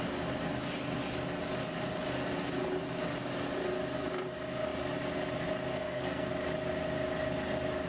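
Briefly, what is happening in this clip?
Scroll saw running steadily, its blade sawing through a wooden car-body blank.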